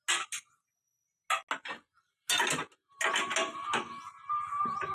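Steel spanners clicking and clinking on a bolt on a tractor's frame as the bolt is worked loose. A few separate clicks come first, then about three seconds in a denser run of metal clatter with a faint ringing tone.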